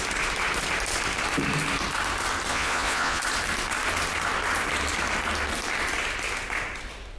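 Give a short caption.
Audience applauding in a concert hall.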